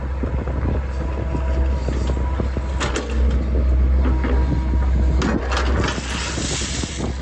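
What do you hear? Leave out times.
CAT 307B midi excavator working: its diesel engine runs with a steady low hum while the bucket digs into and lifts crushed stone, with sharp clanks and stone rattles.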